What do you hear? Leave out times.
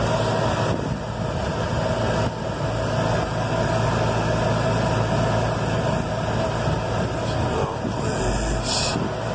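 Car cabin noise while driving slowly: a steady low engine and road rumble heard from inside the car.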